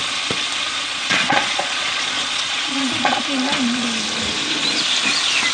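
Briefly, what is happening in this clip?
Raw chicken pieces sizzling in hot oil in a large pot.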